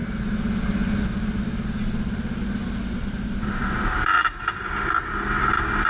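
Vintage Dodge Power Wagon engine running steadily with a low hum; about three and a half seconds in, the engine sound drops back under a run of sharp knocks and rattles.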